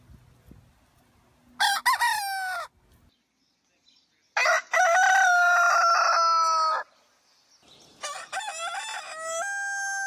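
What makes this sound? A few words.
rooster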